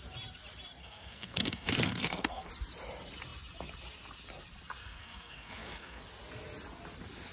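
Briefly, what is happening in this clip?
Steady high-pitched drone of insects calling outdoors.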